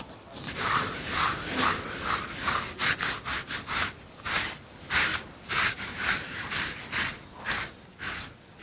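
A grooming brush swept over a horse's coat in quick, repeated strokes, about two to three scrapes a second, starting about half a second in.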